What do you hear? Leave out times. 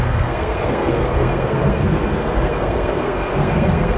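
Steady city-street background noise: a low, even rumble of traffic, with a thin steady high whine over it.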